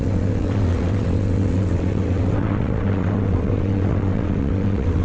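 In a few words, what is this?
motorcycle engine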